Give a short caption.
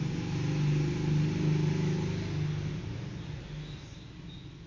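A motor vehicle's engine passing by, heard from inside a room.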